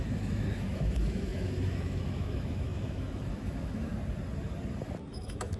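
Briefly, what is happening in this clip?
Wind rushing on the microphone and road traffic noise during a bicycle ride on a road at night.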